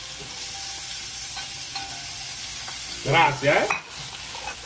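Sliced sausages sizzling and frying in a metal pan on a gas burner, scraped in off a plate and stirred with a spoon; a steady hiss.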